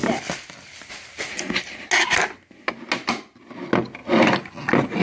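Hard plastic toy pieces and cardboard packaging being handled during unboxing: scattered knocks, clicks and rubbing, quiet at first, then several short clusters of clatter from about two seconds in.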